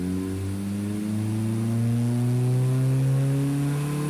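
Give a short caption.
Naturally aspirated DOHC Honda four-cylinder, rear-mounted in an EF Civic hatchback, on a chassis dyno: three quick revs.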